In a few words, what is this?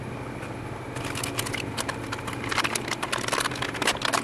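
plastic bag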